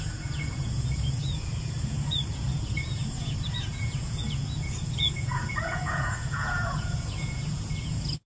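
Rural outdoor ambience: small birds chirping throughout over a low steady rumble, with a chicken calling several times about five and a half to seven seconds in.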